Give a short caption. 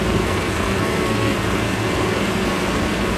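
A motorboat's engine running steadily while under way, a low even hum under a constant rush of wind and water.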